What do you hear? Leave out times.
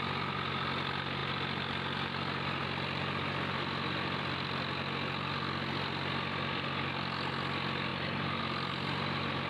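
Swaraj 744 tractor's three-cylinder diesel engine running steadily as the tractor works through a flooded paddy field, with an even, unchanging engine note.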